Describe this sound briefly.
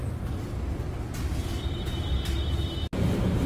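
Steady low mechanical rumble of bakery machinery.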